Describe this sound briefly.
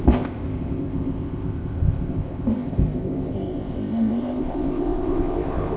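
Car engine heard from inside the cabin, pulling through the gears.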